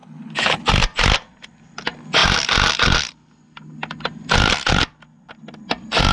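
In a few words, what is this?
impact wrench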